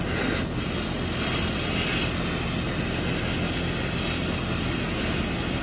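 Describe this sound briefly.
Oxy-acetylene torch burning with a steady rushing hiss as it heats a copper suction-line joint for brazing.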